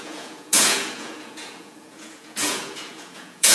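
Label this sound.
bird cage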